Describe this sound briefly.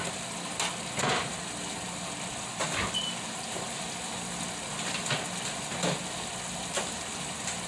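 Beef strips in gravy sizzling in a frying pan, with a handful of short sharp clicks and knocks.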